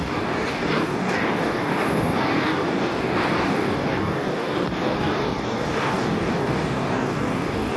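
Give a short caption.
Boeing 737 jet engines at takeoff power.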